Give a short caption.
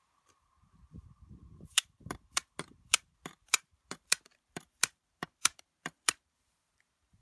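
Hammer striking the back of a steel blade held against juniper stump roots to cut them.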